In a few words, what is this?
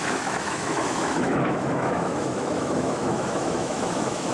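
thunderstorm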